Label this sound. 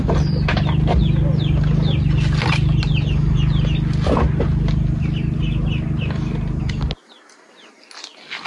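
rustling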